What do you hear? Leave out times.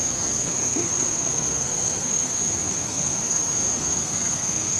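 Insects droning steadily on one high pitch.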